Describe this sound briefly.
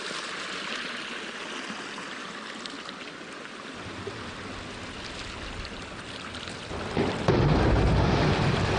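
Water running and trickling through a canyon.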